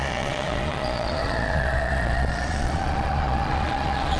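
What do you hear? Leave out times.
Go-kart running at speed with the camera on board.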